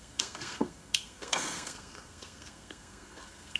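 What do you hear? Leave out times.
Close-up eating sounds: chewing and biting, with scattered small crunches and mouth clicks.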